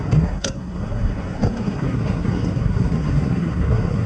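Boat's outboard motor running with a steady low hum, with a few sharp knocks in the first couple of seconds.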